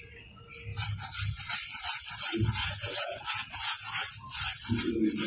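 A block of jaggery being grated on a flat metal hand grater: a quick, even run of faint rasping strokes starting about half a second in.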